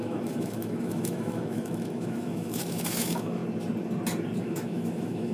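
Plastic piping bag crinkling and rustling as it is squeezed and handled, with a louder rustle about two and a half seconds in and a few light clicks, over a steady low hum.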